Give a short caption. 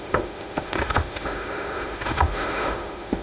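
A knife carving a notch into a green branch: irregular sharp cuts and knocks as the blade bites into the wood.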